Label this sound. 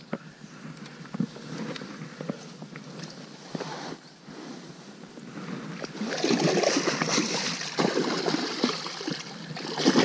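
fish splashing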